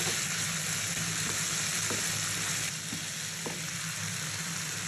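Sliced onions and capsicum sizzling in a hot non-stick pan as they are stir-fried with a wooden spatula, with a few soft knocks. The sizzle eases slightly about three seconds in.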